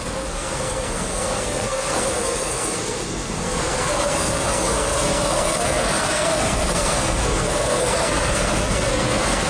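A steady rumbling, rushing noise that swells slowly louder, with a wavering hum running through it, like a train or traffic soundscape laid in as the opening of the dance soundtrack.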